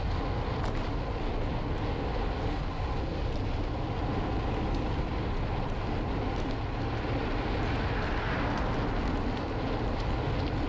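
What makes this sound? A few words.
traffic noise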